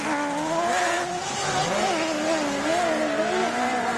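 Autocross race car engines on a dirt circuit, revving up and down continuously as the cars are driven round the track, several engine notes overlapping.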